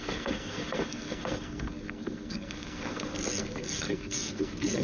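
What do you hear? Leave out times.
Fishing tackle being handled on a kayak: a string of clicks, knocks and ratchet-like clicking as rods, reels and the downrigger are reset for trolling.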